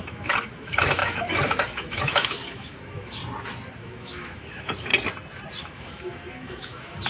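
Sharp metallic clinks and rattles of a socket wrench and its bar handle working the front drive pulley nut of a Suzuki Address scooter's CVT, in several separate clusters.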